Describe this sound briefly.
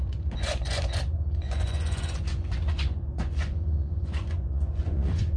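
Scattered clicks, knocks and clanks of tools and metal parts being handled while taking apart the front of a VW Beetle, with a few brief louder rattles, over a steady low hum.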